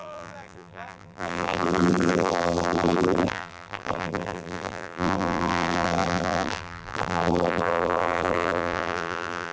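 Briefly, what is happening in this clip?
Skateboard wheels rolling over concrete and asphalt in several separate runs, broken by sharp clacks of the board popping and landing.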